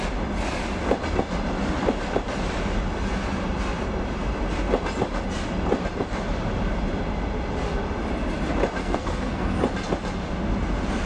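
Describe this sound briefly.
Container train of loaded flatcars rolling past: a steady rumble of wheels on rail, with irregular sharp clicks and knocks as the wheelsets run over the rail joints.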